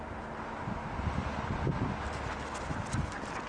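Steps crunching and thudding through deep snow, a run of soft thuds with the loudest about halfway through, then sharper, crisper crunches toward the end.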